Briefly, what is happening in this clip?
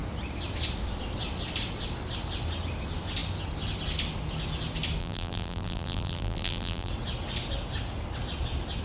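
Small birds chirping.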